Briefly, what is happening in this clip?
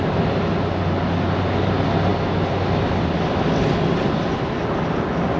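Steady road noise heard from inside the cabin of a moving car: tyre rumble on the road with a low, even engine hum.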